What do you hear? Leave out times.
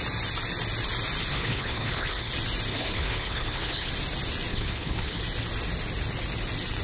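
Short, high chirps come irregularly over a quiet background.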